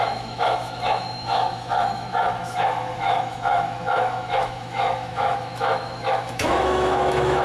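Model railroad turntable rotating with a steam locomotive on its bridge, a rhythmic hissing pulse about twice a second over a low hum. Near the end a louder, steady motor drone cuts in as the turntable bridge starts to drop into its pit.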